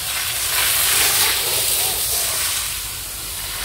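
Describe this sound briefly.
Garden hose spray nozzle hissing as water sprays over garden plants, swelling and easing in strength.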